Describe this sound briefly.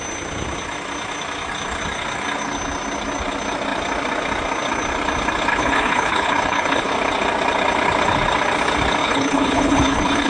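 Volvo FH500 dump truck's D13 inline-six diesel running steadily.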